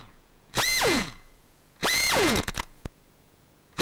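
Brushless motors of a small FPV whoop drone in crash-flip (turtle) mode, trying to flip the upside-down drone back over: three short bursts, each a high whine that starts abruptly and falls away in pitch as the props spin down.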